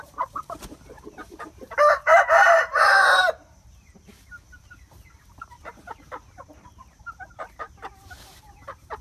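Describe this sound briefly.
Bangkok game chickens clucking in short scattered calls.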